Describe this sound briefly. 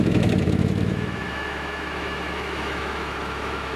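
Stump grinder's engine running hard as its spinning cutter wheel grinds a tree stump, the engine note repeatedly dropping and recovering as the teeth bite.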